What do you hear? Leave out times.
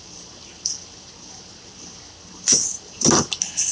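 Metal shears snipping through a leather cord with sharp clicks, and light metallic clicks as the shears are handled and set down on the bench. There are four or five separate snaps.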